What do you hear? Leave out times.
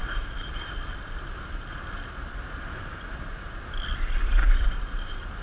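Wind buffeting the microphone over a steady rush of surf.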